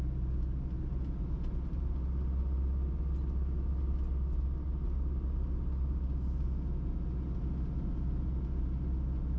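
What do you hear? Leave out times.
Troller 4x4 driving along: engine and road noise as a steady low rumble.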